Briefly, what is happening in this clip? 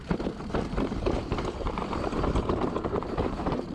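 Specialized Enduro 29er full-suspension mountain bike ridden fast down a dirt singletrack.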